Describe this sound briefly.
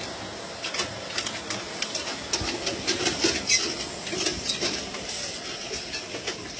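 Radish harvesting and bunching machine running, its bunching and tying units making an irregular, rapid clatter of clicks and knocks.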